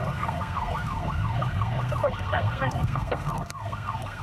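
Police car siren in yelp mode, a fast rising-and-falling wail repeating about three times a second, heard from inside a patrol car in pursuit. The car's engine and road rumble run underneath, with a single short click near the end.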